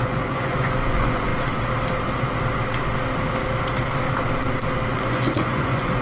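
Soft handling noises from a trading card and a clear rigid plastic top-loader: faint scattered ticks, scrapes and rustles as the card is slid into the holder.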